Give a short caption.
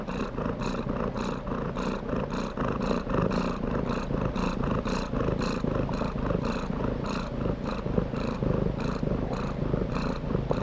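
Domestic cat purring steadily, in an even, pulsing rhythm.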